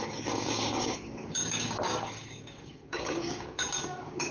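A metal spoon clinking against a small porcelain bowl during eating, and the bowl being set down on a wooden table: a few sharp clinks and knocks, the loudest about two seconds in.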